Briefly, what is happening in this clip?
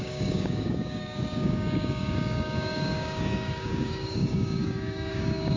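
Electric Align T-REX 700E radio-controlled helicopter flying overhead: a steady whine from its motor and drive gears over the whoosh of the rotor blades.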